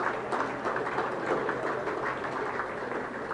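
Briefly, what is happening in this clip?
An audience applauding, many overlapping hand claps.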